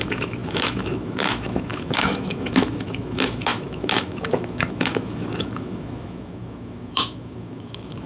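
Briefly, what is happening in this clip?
Close-miked chewing of tanghulu: the hard, glassy sugar coating cracks and crunches between the teeth in many sharp crunches, with softer, wetter chewing of the fruit in between.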